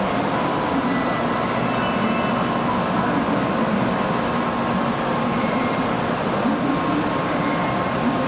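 An N700-series Shinkansen train standing at the platform, giving a steady, even hum from its equipment.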